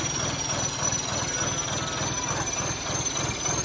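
Sonalika DI-35 Yodha tractor's diesel engine, fitted with an aftermarket turbocharger and running with no silencer on the exhaust, idling steadily with a rapid, even clatter of exhaust pulses.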